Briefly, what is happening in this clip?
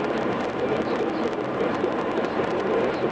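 Steady road and tyre noise inside a car cruising at highway speed, with muffled talk underneath, apparently from the car's radio.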